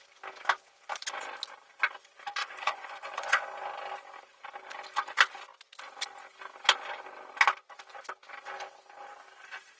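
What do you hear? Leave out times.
Hand wet sanding of painted truck sheet metal with 800-grit paper.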